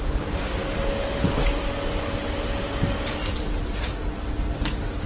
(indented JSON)
{
  "title": "La Friche - Bureau / Tentative - La Friche Tentative / Orgeval, Reims",
  "date": "2012-05-18 12:06:00",
  "description": "Entrée dans le bureau",
  "latitude": "49.28",
  "longitude": "4.02",
  "altitude": "82",
  "timezone": "Europe/Paris"
}